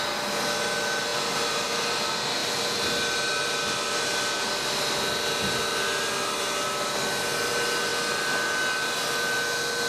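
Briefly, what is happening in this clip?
A PVC sheet extrusion line running: a steady mechanical hum and hiss with several constant whining tones, one high whine standing out, holding level throughout.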